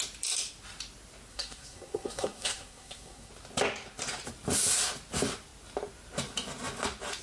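Cardboard shipping box being handled and opened by hand: irregular taps, clicks and scrapes on the cardboard, a sharp knock about three and a half seconds in, and a short rasp about four and a half seconds in as the tape seal is slit.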